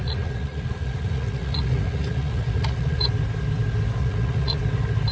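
Refrigerant leak detector in heated diode mode giving short high beeps, spread out at first and coming faster near the end as its probe picks up refrigerant leaking at a valve core. Under it is a steady low hum of running scroll compressors.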